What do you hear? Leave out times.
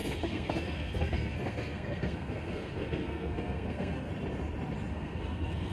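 Freight train of covered hopper cars rolling steadily past: a continuous rumble of steel wheels on rail.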